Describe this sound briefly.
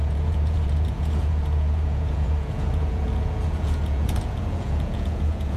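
Scania OmniDekka double-decker bus heard from inside the passenger saloon, its engine worked hard at speed.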